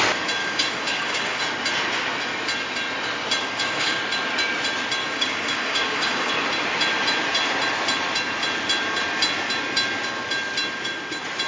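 Intermodal freight train rolling past a road grade crossing, with the crossing bell ringing steadily at about two to three strokes a second. The train noise fades near the end as the last cars clear, while the bell keeps ringing.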